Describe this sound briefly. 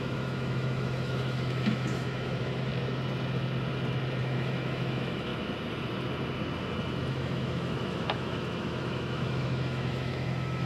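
Garden hose running water into a plastic bucket, a steady rushing with a steady low hum underneath.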